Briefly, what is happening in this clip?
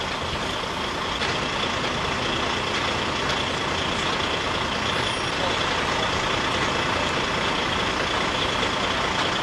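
Heavy diesel engine of a large mobile crane running steadily.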